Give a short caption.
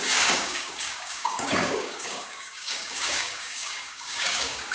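Water poured from a plastic cup over a yellow Labrador puppy in a bathtub, splashing into the tub in several separate pours.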